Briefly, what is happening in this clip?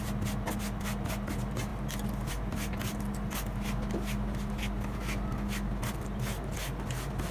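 Metal spatulas scraping and smoothing a soft ice cream mixture across a frozen steel cold plate, spreading it into a thin sheet.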